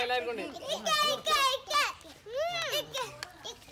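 Children's voices: high-pitched talking and exclamations, several voices overlapping.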